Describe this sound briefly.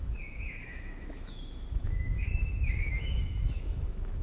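City street background: a steady low rumble of traffic.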